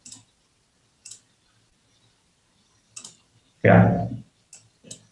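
A handful of faint, sharp computer mouse clicks, spaced irregularly over a few seconds.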